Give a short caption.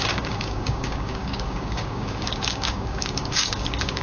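Foil wrappers of Panini Donruss basketball card packs crinkling and tearing as they are ripped open by hand, in scattered sharp crackles and rips.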